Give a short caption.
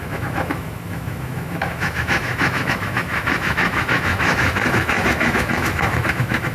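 Cloth rag scrubbing over a grouted stained-glass mosaic in quick back-and-forth strokes, wiping the grout residue off the glass.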